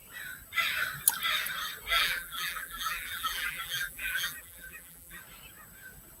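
A flock of crows cawing faintly: a string of short calls over about four seconds, thinning out and stopping past the middle.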